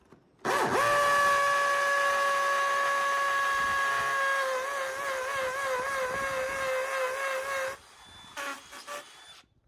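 DeWalt cordless drill on its hammer setting, drilling a 7 mm masonry bit into a brick wall's mortar joint: a loud, steady whine starts just under a second in, wavers in pitch from about halfway, and cuts off about eight seconds in.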